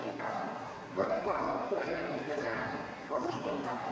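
A voice intoning a Buddhist chant in evenly spaced phrases about a second long, each held on fairly steady pitches with short breaks between.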